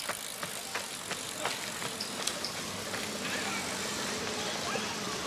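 A runner's quick footfalls on pavement, about three steps a second, over a steady rush of wind and rolling noise. The steps fade out about halfway through as the runner eases off.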